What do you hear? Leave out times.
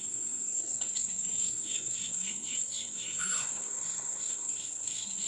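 Steady, high-pitched insect drone.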